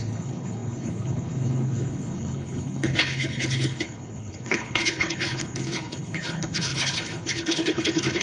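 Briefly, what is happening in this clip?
A hand tool scraping and brushing blistered, softened powder coat off a metal engine cover, in spells of quick rasping strokes with short pauses between them.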